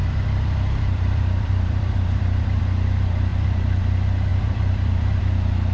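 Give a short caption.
Triumph Tiger 800 XCA's three-cylinder engine running under way, a steady low drone.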